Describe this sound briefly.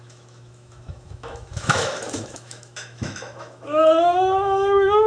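After a rustle and a knock, a loud voice howls.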